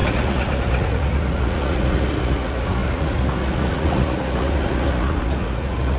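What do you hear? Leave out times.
Motorcycle engine running steadily while riding in street traffic.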